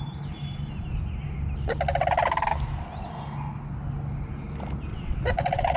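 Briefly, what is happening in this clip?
Wild turkey gobbling at dawn.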